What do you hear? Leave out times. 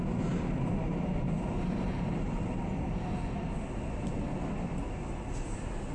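Tokyu Meguro Line electric commuter train moving along the station platform, with a steady rumble of wheels on rail and running gear.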